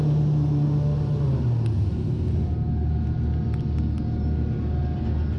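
Superbowl fairground ride's machinery humming loudly under a rushing noise; its pitch drops about one and a half seconds in and settles into a lower steady hum, with a few light clicks near the end.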